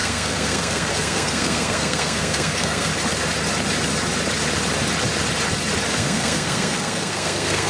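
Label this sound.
mortar and pestle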